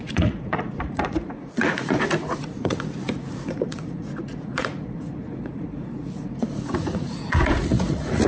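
Portable plastic camping sink being handled and turned over: scattered clicks and hollow plastic knocks, with a cluster of louder thumps about seven and a half seconds in, over a faint steady hum.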